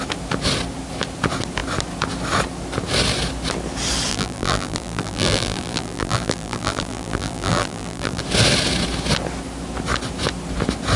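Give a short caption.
Fine-tipped pen writing Chinese characters on paper, stroke by stroke. Short, quiet scratchy strokes come in irregular groups, with sharp little taps as the tip touches down and lifts, and brief pauses between characters.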